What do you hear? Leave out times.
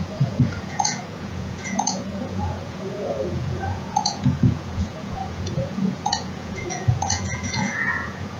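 Computer mouse buttons clicking, single sharp clicks at irregular intervals, over a faint steady low hum.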